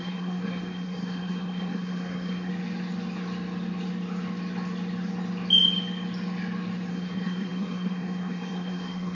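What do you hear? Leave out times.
Aquarium wet/dry filtration system running: a steady low hum with a wash of running water.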